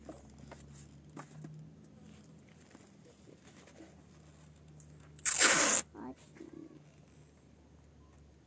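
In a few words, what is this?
adhesive tape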